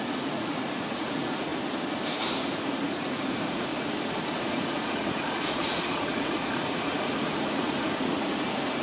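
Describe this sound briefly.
Plastic hose extrusion line running.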